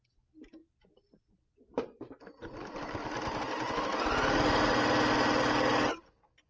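Electric sewing machine stitching a seam through pieced quilting cotton. A few light clicks come first, then the motor starts about two and a half seconds in, speeds up to a fast, steady stitching run, and stops abruptly about a second before the end.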